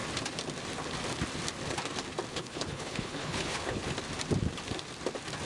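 Heavy rain pelting a vehicle, a dense steady hiss full of sharp drop impacts, with a brief low thump a little before the end.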